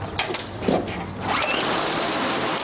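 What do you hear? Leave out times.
A few clicks and knocks of a bag being handled.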